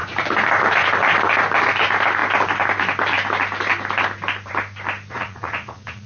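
The final acoustic guitar chord rings out, then an audience applauds. The clapping is dense at first, thins to a few scattered claps and stops near the end.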